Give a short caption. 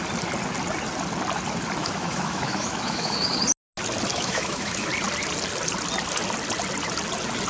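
Shallow rocky stream trickling and running steadily, with a few faint ticks.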